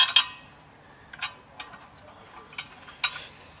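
Metal motor bolt clinking against the pump's motor flange as it is fed through and threaded in by hand: a quick cluster of clicks about a quarter second in, then a few scattered light ticks.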